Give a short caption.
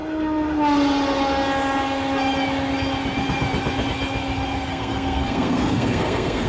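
Two electric trains running through a station at speed on parallel tracks: a MEMU electric multiple unit and an LHB express hauled by a WAG-7 electric locomotive.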